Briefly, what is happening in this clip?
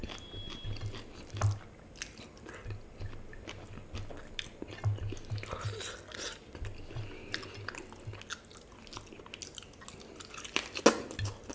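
Close mouth sounds of a person eating curry and rice by hand: irregular wet chewing and biting, with sharp clicks and smacks throughout.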